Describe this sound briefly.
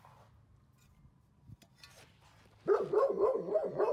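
Great Pyrenees howling.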